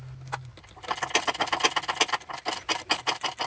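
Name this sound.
ratchet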